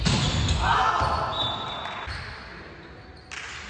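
Volleyball play in a reverberant sports hall: a sharp hit of the ball at the net just after the start, followed by loud shouts from the players. More ball thuds and calls come near the end as play stops.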